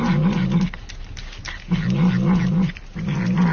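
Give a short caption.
A domestic cat yowling and growling in three long calls whose pitch wavers.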